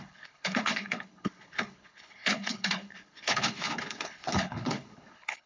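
Clattering and clunking of a cash register's metal parts being pulled and handled as it is taken apart, in about six irregular bursts.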